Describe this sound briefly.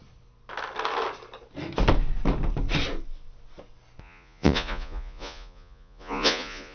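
Handling noise.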